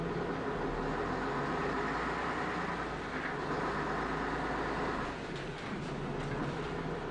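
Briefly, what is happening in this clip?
Scania bus diesel engine and drivetrain heard from inside the passenger saloon while under way.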